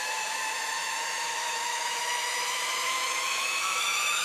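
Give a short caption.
Combat robot's weapon spinning up: a 5045 brushless outrunner driving the blade through a 3D-printed tool-steel spur gear train.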